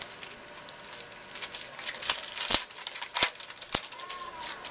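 Wrapper of a 2011 Donruss Elite Football trading-card pack crinkling and tearing as it is opened by hand: a scatter of sharp crackles with a few louder snaps in the middle.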